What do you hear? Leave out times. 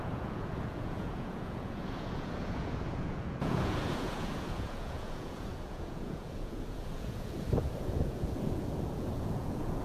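Ocean surf.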